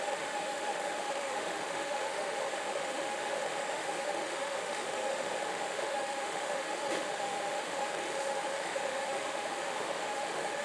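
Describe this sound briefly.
Samsung Ecobubble WF1804WPU front-loading washing machine running its prewash with a load of laundry in the turning drum: a steady hum with two held tones.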